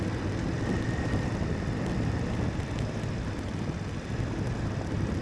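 BMW F850 GSA adventure motorcycle's parallel-twin engine running steadily at low speed on a dirt road, with wind rushing over the microphone.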